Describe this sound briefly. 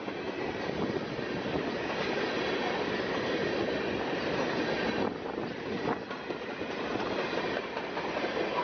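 Freight train of tank cars, autoracks and boxcars rolling past close by: a loud, steady rush of steel wheels on rail with repeated clicks as the wheels cross the rail joints.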